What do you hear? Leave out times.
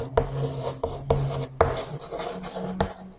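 Chalk writing on a chalkboard: irregular taps and short scratches as a line of words is written out.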